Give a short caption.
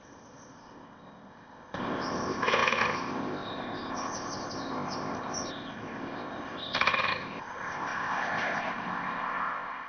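Birds singing faintly.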